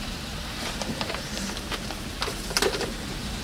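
Pasta sizzling softly in a frying pan, with a few light crinkles and taps from a plastic packet of grated Parmesan being shaken out and a wooden spoon starting to stir; the sharpest taps come near three seconds in.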